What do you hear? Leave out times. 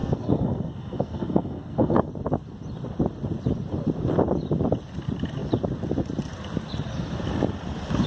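Wind buffeting the microphone: an uneven low rumble with irregular gusts.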